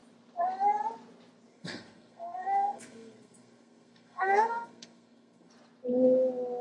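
Four short, high-pitched wordless vocal calls, each sliding in pitch, the last one longer and the loudest, over a steady low hum; a single sharp click falls between the first two calls.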